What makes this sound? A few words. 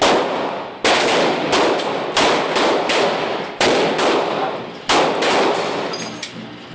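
gunshot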